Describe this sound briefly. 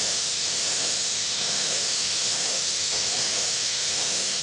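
Paint sprayer spraying paint onto a wall with a loud, steady hiss.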